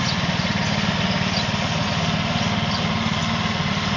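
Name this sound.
diesel engine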